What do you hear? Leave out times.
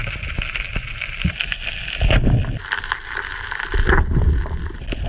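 Underwater sound picked up by a diver's camera over a reef: a steady hiss with scattered sharp clicks.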